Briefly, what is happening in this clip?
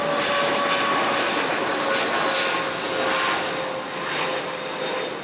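Jet engines of a Boeing 787-9 Dreamliner passing by.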